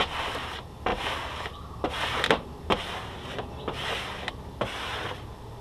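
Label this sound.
squeegee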